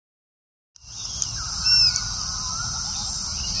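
Silent for the first second, then an outdoor wetland ambience fades in: a steady high-pitched insect drone, with a few short bird calls faintly behind it.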